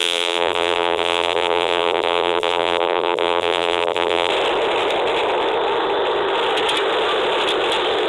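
Loud, steady wash of dense noise with no clear pitch, mostly mid-range with little high end, played back from a microcassette tape.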